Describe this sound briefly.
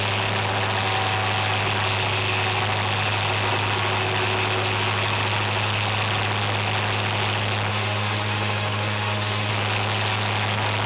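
Motor scooter engine running at a steady cruising drone, one low note that barely changes, under a constant rush of wind and road noise.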